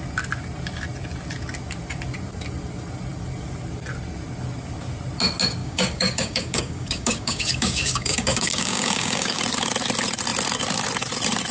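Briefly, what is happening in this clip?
Eggs being beaten with a metal utensil in a ceramic bowl.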